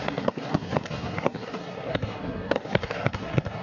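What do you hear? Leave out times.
Aerial firework shells bursting in quick succession.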